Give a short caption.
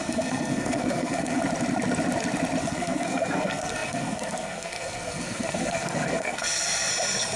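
Scuba diver breathing through a regulator, heard underwater.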